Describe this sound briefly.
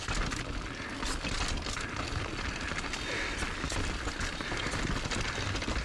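Skis scraping and chattering over snow on a downhill run, with irregular knocks and clatters as they hit bumps, over wind rumbling on the microphone.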